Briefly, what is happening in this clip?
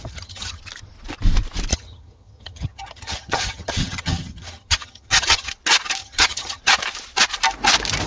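Dry twigs, brambles and leaf litter crunching and scraping as overgrowth is raked and pulled out by hand with a long-handled garden tool.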